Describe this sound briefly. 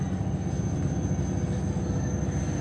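Cabin sound of a Mercedes-Benz Citaro O530 city bus under way: the diesel engine and drivetrain hum steadily over road noise.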